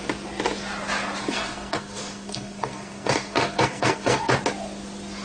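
Domestic sewing machine doing a short burst of slow free-motion stitching a little past the middle, about eight needle clicks in quick succession, over a steady low hum.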